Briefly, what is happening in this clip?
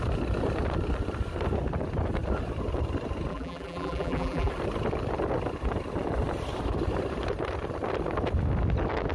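Road and wind noise from a moving vehicle: a low rumble with wind buffeting the microphone.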